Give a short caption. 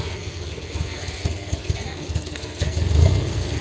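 A loaded dump truck's diesel engine running, ready to tip its load.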